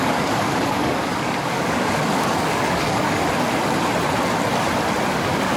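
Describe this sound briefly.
Shallow mountain river rushing over rocks in a riffle, a steady sound of running water. Gusts of wind rumble on the microphone through the first part.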